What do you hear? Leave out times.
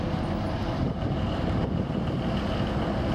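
M62 diesel locomotive's two-stroke V12 diesel engine running steadily as the locomotive creeps up to couple to an electric train.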